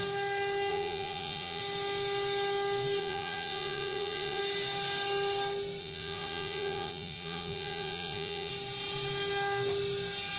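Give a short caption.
STYLECNC STS1325H stone CNC router's spindle whining at a steady high pitch as its bit engraves letters into a water-cooled black stone slab. A rough grinding noise from the cut rises and falls under the whine.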